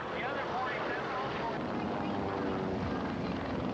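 Piston engines of several low-flying propeller fighter planes, a steady drone whose pitch slides up and down in the first second as they pass, then settles into steady engine tones.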